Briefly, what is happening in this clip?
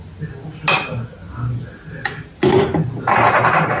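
Metal spoon clinking and scraping against a dessert glass and a plastic jug while mascarpone cream is spooned in.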